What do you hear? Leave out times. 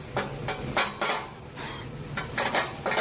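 Capacitor-discharge stud welder firing.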